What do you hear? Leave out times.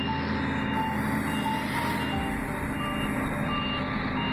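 Scania 113 truck's six-cylinder diesel engine running steadily as the truck rolls slowly, heard from inside the cab. Over it plays a tune of short, high beeping notes that change pitch.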